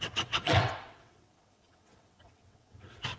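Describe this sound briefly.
Clicks and knocks of parts and tools being handled during tray assembly. There are two short runs of clicks, each ending in a sharp knock.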